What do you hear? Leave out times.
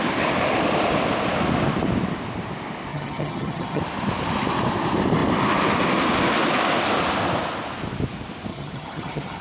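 Sea surf: small waves breaking and washing up a sandy beach against rocks.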